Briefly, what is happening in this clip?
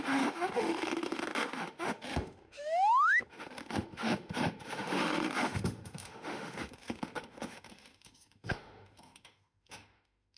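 Balloons and slime being handled and squeezed, with sticky squishing and crackling.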